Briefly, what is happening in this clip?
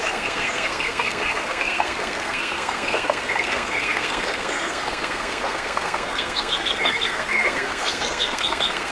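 Steady rushing of flowing water, like a stream.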